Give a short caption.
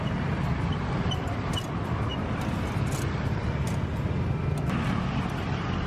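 A motor running steadily: a low hum under an even rumbling noise, with scattered faint ticks.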